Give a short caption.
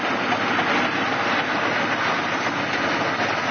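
Diesel engine of a heavy crawler tractor running steadily under load as it pulls a cable plow through the ground, with its tracks clattering.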